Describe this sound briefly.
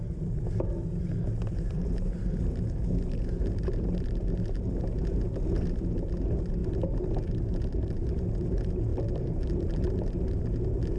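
Steady, loud rumble of a cyclocross bike being ridden over rough ground, heard from a camera mounted on the bike or rider.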